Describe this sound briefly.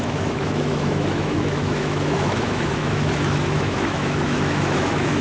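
Boat engine running steadily underway, a constant low hum, over a steady rush of water and wind.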